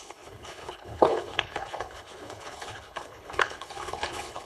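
Folded paper of a pleated herringbone origami form rustling and crackling as hands handle and press it, with a few sharp crinkles, the loudest about a second in.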